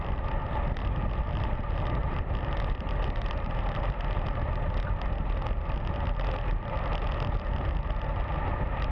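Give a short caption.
Steady wind rush and road noise picked up by an action camera on a racing bicycle ridden at speed.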